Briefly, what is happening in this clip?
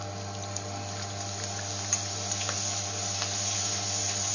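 Hot oil sizzling in an iron karahi as poppadoms fry, the hiss swelling and fading as each one goes in, with scattered sharp clicks of the slotted metal spatula against the pan. A steady low hum runs underneath throughout.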